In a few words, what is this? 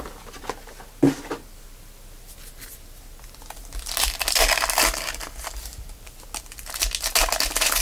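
card pack wrapper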